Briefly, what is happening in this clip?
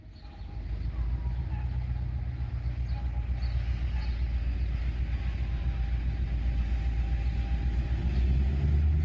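EMD J16CW/AC diesel locomotive hauling a passenger train.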